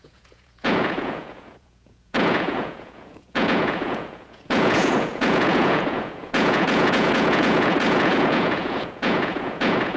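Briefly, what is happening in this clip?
Gunfight.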